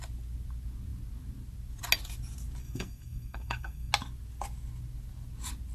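Knife blade prying at the seam of a Porsche Design external hard drive enclosure, giving scattered sharp clicks and light scrapes as it catches on the case and its plastic locks, the loudest about two seconds in. A low steady hum lies underneath.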